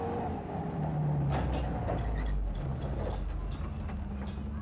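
Police jeep's engine running as it pulls up, a low rumble loudest about one and a half seconds in, with a couple of sharp knocks.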